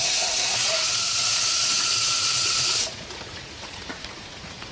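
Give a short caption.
Water jetting from a garden hose spray nozzle into an empty metal wet/dry vacuum tank, rinsing it out.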